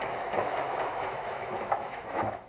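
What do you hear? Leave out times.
Scraping and rubbing of clothing and gear against concrete and loose dirt, with many small knocks, as someone crawls into a narrow tunnel opening.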